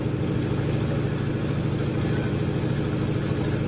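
The Antonov An-2's nine-cylinder Shvetsov ASh-62 radial engine and propeller running steadily in cruise flight, heard from inside the cabin.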